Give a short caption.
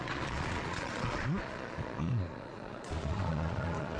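Volleyball being played in a large indoor hall: the ball being struck and bouncing off the court floor, with players calling out and talking.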